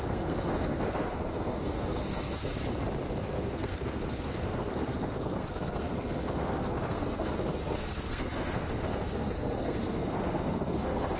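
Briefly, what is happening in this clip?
Honda Africa Twin 1100's parallel-twin engine running steadily under way on a dirt track, mixed with a steady rush of wind on the microphone.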